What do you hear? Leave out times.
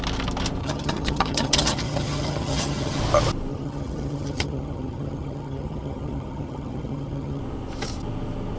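Rain pattering over a steady low hum.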